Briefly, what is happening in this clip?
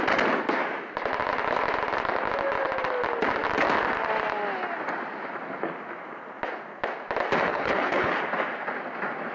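Aerial fireworks shells bursting with sharp booms at irregular intervals.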